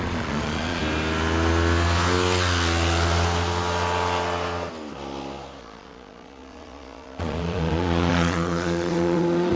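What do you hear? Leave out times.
Sport motorcycles passing one after another, their engines revving up and shifting.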